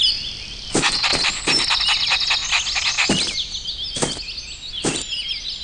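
Background birdsong ambience: many short, high chirps, with a few soft taps or clicks scattered through it, most of them between about a half and one and a half seconds in.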